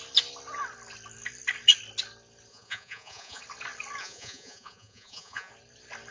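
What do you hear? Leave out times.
Water splashing and dripping in a metal basin as a baby monkey is dipped and washed by hand, with high-pitched squeals and cries from the monkey.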